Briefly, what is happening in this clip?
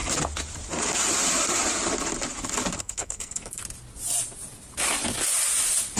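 Thin plastic bags of caustic soda beads and powder crinkling and rustling as they are opened and handled, while a metal spoon scoops from them. Irregular crackly rustles come in spells, with scattered small clicks.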